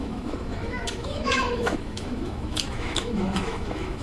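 Close-up chewing and lip-smacking of someone eating momos, with a run of sharp wet mouth clicks through the second half. A voice is heard briefly a little over a second in.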